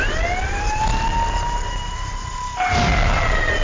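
Siren wailing over a heavy low rumble: one long rising wail, cut off abruptly about three seconds in and followed by a falling wail.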